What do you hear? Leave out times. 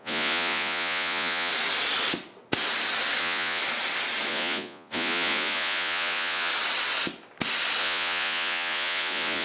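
DeVilbiss FLG4 gravity-feed spray gun hissing as it sprays clear coat in repeated passes.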